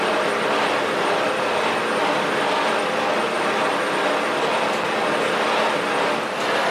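Steady machinery noise: a continuous drone with a low hum and no distinct strokes or impacts.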